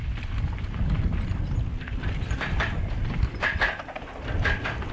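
Wind buffeting the microphone of a mountain bike descending a trail, with a few sharp clatters about two and a half, three and a half and four and a half seconds in as the bike rattles over bumps.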